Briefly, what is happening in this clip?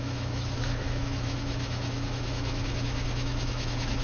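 Watercolour pencil scratching on paper in rapid shading strokes, over a faint steady hum.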